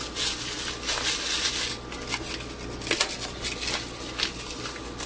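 Paper cheese-powder packet crinkling and rustling in short, irregular bursts as it is shaken and squeezed out over macaroni in a pot.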